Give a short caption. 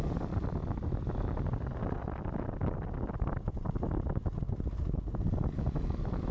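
Motorcycle engine running under way, with its pitch rising and falling as it revs, over a steady rush of riding noise.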